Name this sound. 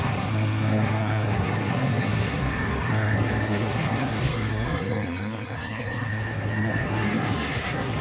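freight train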